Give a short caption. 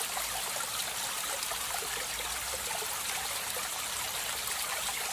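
Aquarium water trickling and splashing steadily, typical of a filter return running into the tank.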